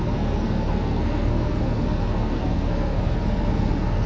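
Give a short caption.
Steady drone of a 2013 Gillig BRT transit bus heard from inside the cabin, its Cummins ISL9 diesel engine running with an even low rumble and no change in pitch.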